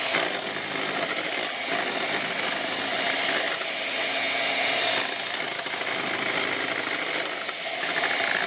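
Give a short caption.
KitchenWorks electric hand mixer running steadily, its twin beaters whisking a thin, liquid ice-cream base in a glass bowl.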